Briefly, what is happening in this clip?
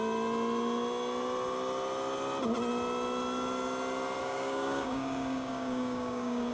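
Yamaha YZF-R6 (2019) inline-four engine through an Akrapovic megaphone slip-on exhaust, on the move.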